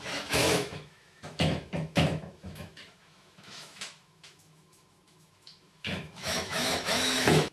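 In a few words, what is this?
cordless drill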